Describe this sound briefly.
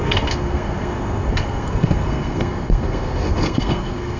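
Steel antenna-mount hardware clinking as bolts, nuts and clamp parts are handled and fitted by hand.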